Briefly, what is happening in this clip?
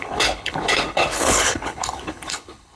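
Two people slurping and chewing jjapaghetti (instant black-bean-sauce noodles): several drawn-out slurps, with wet chewing and short clicks of chopsticks against the bowls in between.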